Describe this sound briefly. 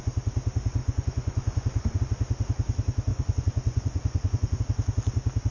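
Polaris Sportsman 570 ATV's single-cylinder engine running under throttle, its pitch rising and falling as the quad is ridden.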